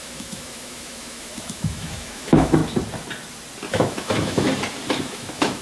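A few faint clicks and taps in a quiet room: a sharper one about two and a half seconds in, then a loose cluster of softer ones over the next two seconds.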